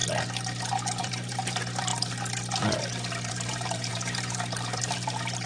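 Aquarium filter returning water into the tank: a steady trickling and splashing over a constant low hum.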